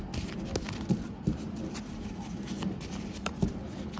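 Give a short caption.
A stack of die-cut paper fairy sticker cards handled and flipped through by hand: soft paper rustling with scattered sharp taps and clicks.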